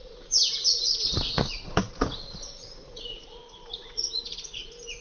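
Several small songbirds singing over one another in spring woodland, with a loud call about half a second in. A few dull knocks sound between about one and a half and two and a half seconds in, over a faint steady hum.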